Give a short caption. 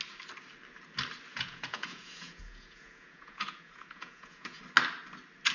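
Small plastic Polly Pocket playset pieces and mini figures being handled: a run of light, irregular clicks and taps.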